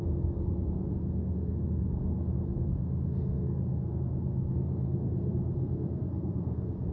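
Steady low drone of the diesel locomotives on a loaded coal train, heard from a distance while they work hard up a steep grade. No sudden events break it.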